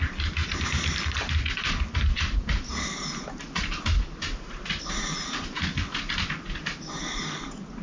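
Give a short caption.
Irregular scrabbling, rustling and clicking from a small dog squirming in a person's arms during a seizure-like episode, with a few soft handling thumps.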